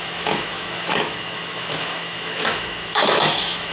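Metal utensil scraping and clinking against the inside of a stainless steel pot as cooked rice is stirred: a few short, soft scrapes, with a louder one about three seconds in.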